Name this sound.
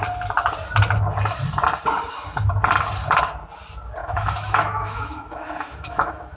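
casting mould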